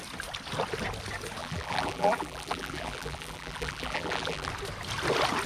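Canoe paddles dipping and pulling through the water in irregular splashes, over a steady low rumble of wind on the microphone. A short pitched cry about one and a half seconds in is the loudest sound.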